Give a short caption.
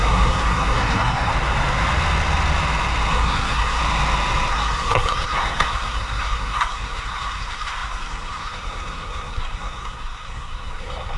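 Wind rumble and road noise from a moving motorcycle seen from the rider's helmet.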